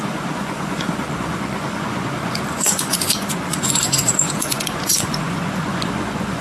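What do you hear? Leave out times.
Metal clinks and jingles from a steel disc-detainer padlock and a metal tool or key ring being handled.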